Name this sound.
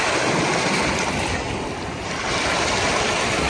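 waves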